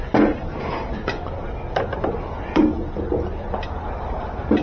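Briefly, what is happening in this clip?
Irregular light clicks and taps of hand tools and small fasteners against the metal and plastic parts of a Honda Monkey 125 while a screw is being fitted.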